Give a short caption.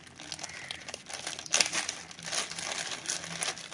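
Plastic courier mailer bag crinkling and crackling as hands work it and tear it open.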